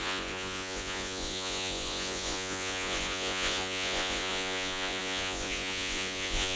kautenbach, fountain
A small fountain placed in the village center nearby a playground and a public parking place.
Kautenbach, Brunnen
Ein kleiner Brunnen in der Dorfmitte neben einem Spielplatz und einem öffentlichem Parkplatz.
Project - Klangraum Our - topographic field recordings, sound objects and social ambiences